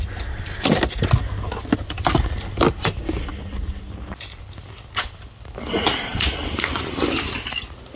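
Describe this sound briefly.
Gear being handled: an irregular string of knocks, clicks and light metallic jangling as things are picked up and moved.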